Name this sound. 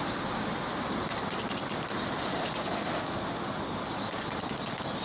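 outdoor ambience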